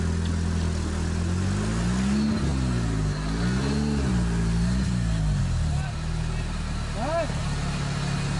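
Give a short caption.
Engine of a homemade off-road buggy heard from inside its cab, revving up and easing off again and again as it drives through deep mud.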